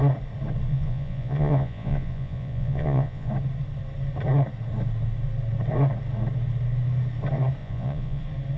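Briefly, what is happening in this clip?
Inside a moving car on a wet road: a steady low drone of engine and tyres.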